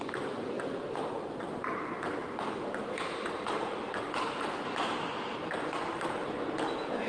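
Table tennis rally: the ball clicking off the players' paddles and bouncing on the table, about three sharp hits a second.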